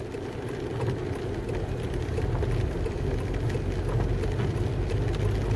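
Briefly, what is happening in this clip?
Car cabin noise while driving on a wet road: steady engine and tyre noise.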